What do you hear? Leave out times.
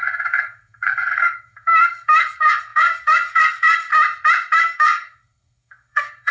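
Red Viper slate-over-glass pot call played on its slate side with a maple striker, making turkey yelps. It starts with about six slower, drawn-out notes.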